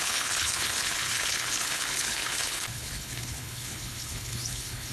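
Lengthwise-cut ivy gourd (tindora) frying in oil in a nonstick pan: a steady sizzling hiss that softens a little about three seconds in.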